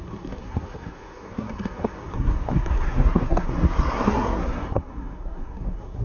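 Wind buffeting the microphone, with a louder rushing gust from about two and a half to five seconds in, and scattered light knocks.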